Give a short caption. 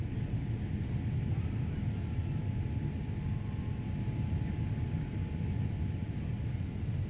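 Steady cabin noise inside a Boeing 787 Dreamliner on its approach to land: a low, even rush of engines and airflow, with a faint steady high tone above it.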